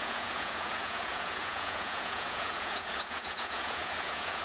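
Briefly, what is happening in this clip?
Steady rush of flowing stream water.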